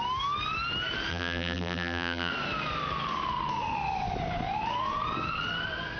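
Fire rescue truck's siren wailing as it pulls away: the pitch climbs from low to high for about two seconds, slides down for nearly three, then climbs and falls again, over a steady low rumble.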